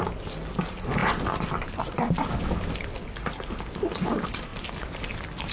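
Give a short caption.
Chihuahuas chewing pieces of sweet bell pepper, with irregular short crunches.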